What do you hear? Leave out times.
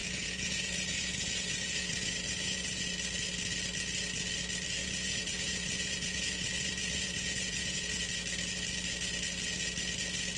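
Dozens of mechanical metronomes ticking out of step with one another, a dense, steady clatter of overlapping clicks.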